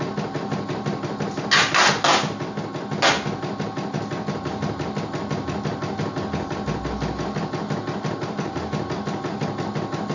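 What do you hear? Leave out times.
CNY E900 computerized embroidery machine stitching a design, its needle running in a steady fast rhythm. A few loud, brief bursts of noise break in.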